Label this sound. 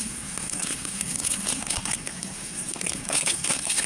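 coffee sachet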